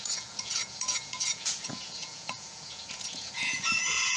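Metal spoon tapping and scraping against a ceramic bowl while soft fish-bait dough is spooned into a plastic bag: a few separate clinks that ring briefly. From about three and a half seconds in, a farm animal calls with a cry lasting about a second.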